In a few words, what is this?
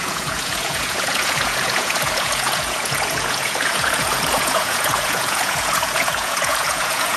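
waterfall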